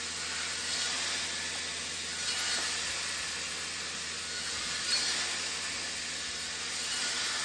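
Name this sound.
band saw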